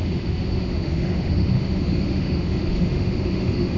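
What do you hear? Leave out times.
Cabin noise of an Airbus A321 taxiing: a steady low rumble from the engines running at taxi power and the wheels rolling on the taxiway, with a steady hum and a faint high whine over it.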